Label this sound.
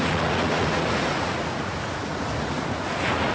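ocean waves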